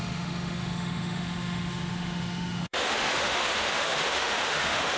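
A steady noisy rush with a low hum, then after an abrupt cut about two and a half seconds in, the louder rushing of floodwater surging down a street in waves.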